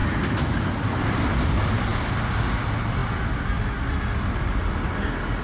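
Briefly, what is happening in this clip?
Steady low rumble and hiss of outdoor background noise.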